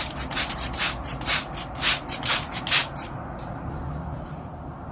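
Hand-held trigger spray bottle squirting water in quick hissy bursts, about three a second, that stop a little past three seconds in.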